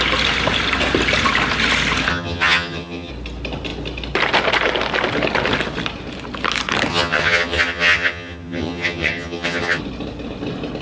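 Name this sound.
pouring liquid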